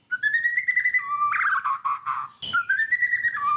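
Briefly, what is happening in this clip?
White-rumped shama (murai batu) singing a loud, varied run of whistled phrases.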